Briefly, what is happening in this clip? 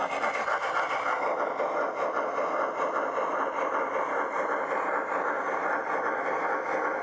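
G scale model Union Pacific Challenger steam locomotive running along the track with a freight train: a steady, fast, even mechanical rattle from its drive and wheels on the rails.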